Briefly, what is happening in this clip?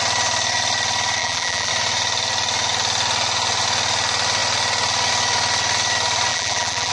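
A 9 hp mini tiller's engine running steadily while the tiller drags its bed-maker attachment through the soil, shaping a raised bed.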